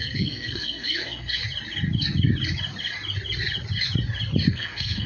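Night insect chorus: a steady pulsing chirp repeating about four times a second, with other scattered chirps around it. A few low rumbles come and go, about one and a half seconds in and again near the end.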